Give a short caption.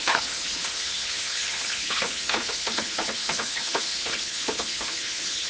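Butter and beaten eggs sizzling steadily in a hot frying pan.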